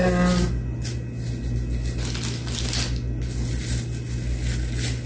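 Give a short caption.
Thin plastic bag crinkling and tearing in repeated irregular rustles as it is peeled off a wrapped bottle, over a steady low hum.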